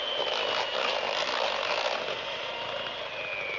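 Old electric hand mixer whipping cream in a plastic beaker, the stage where the cream is beaten until stiff. It runs steadily with a high whine that slowly falls in pitch, then fades out near the end.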